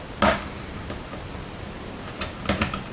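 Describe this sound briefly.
Small irregular clicks and taps of a 2 mm hex screwdriver turning the small retaining screws out of a DJI Phantom's plastic body shell, coming singly and in small clusters.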